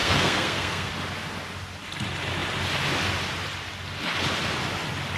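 Sea waves breaking and washing up a beach: the surf swells and fades about three times, loudest near the start. A low steady rumble runs underneath.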